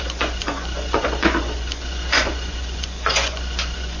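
Light, irregular clicks and taps of plastic test probes being handled and set against a metal instrument chassis, about half a dozen in all, the sharpest a little past two seconds in, over a steady low hum.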